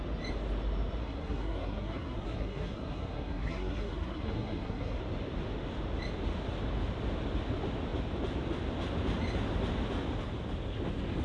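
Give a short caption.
Freight train cars rolling past on the track.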